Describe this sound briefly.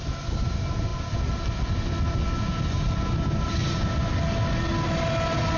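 A Pacific National coal train passing close by: its diesel locomotives run with a deep rumble and several steady tones that sag slightly in pitch as they go past.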